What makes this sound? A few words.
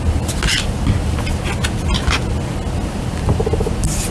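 trading cards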